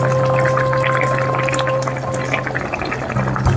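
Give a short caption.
Thin hilsa fish curry (ilish tel jhol) boiling in a kadai, with a steady patter of small bubbles popping.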